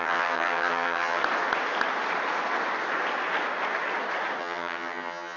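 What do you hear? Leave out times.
An audience applauding.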